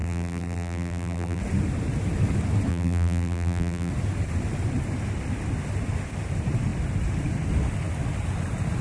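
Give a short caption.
Thunderstorm with strong wind and heavy rain.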